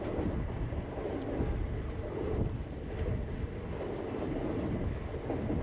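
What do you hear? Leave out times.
Passenger train running at speed, heard from an open coach door: a steady rumble of the coach wheels on the rails.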